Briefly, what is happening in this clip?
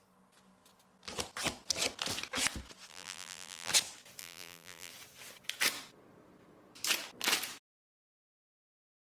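Coin packaging being handled and opened.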